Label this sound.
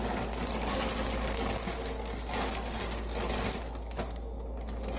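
plastic bag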